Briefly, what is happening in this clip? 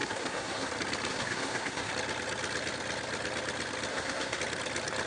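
Grumman Wildcat fighter's radial piston engine idling steadily, its propeller turning over.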